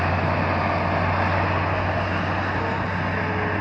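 Steady road traffic noise from cars passing on a multi-lane road, with a constant low hum underneath.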